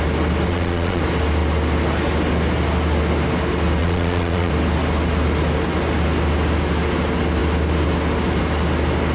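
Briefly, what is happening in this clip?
Steady low drone of the standing diesel-hauled express train running at idle.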